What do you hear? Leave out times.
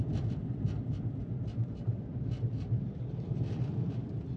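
A motor vehicle's engine running steadily while driving along a road, with road and wind noise.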